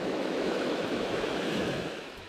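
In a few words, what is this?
waves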